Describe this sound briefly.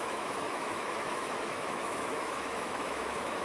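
Bitter gourd rounds frying in oil in a kadai, a steady sizzle while a steel slotted spatula stirs them through the ground coconut masala.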